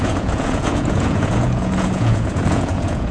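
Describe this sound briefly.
Metal shopping trolley rattling over paving tiles as it is pushed, a continuous clatter from its wheels and wire basket.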